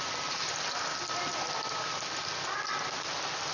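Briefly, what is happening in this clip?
Potato and spinach pakoras in gram-flour batter deep-frying in hot oil: a steady sizzle with scattered crackles and pops.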